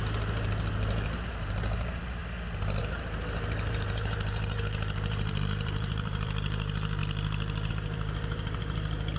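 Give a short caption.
Diesel engine of heavy earthmoving machinery running steadily, its engine speed rising and falling a little now and then.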